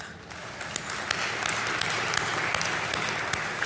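Brief light applause, with one person's hand claps standing out sharply at a steady pace of just under three a second, starting about a second in.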